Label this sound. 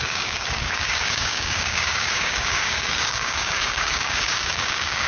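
frying chicken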